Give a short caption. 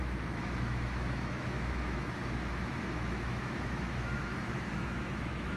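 Diesel engines of road-construction machinery and trucks running at a work site, with a steady low rumble.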